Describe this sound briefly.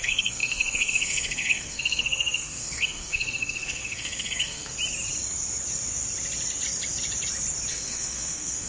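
Steady high-pitched chorus of crickets and cicadas.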